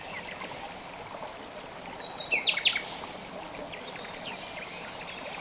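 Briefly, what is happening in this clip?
River water flowing steadily.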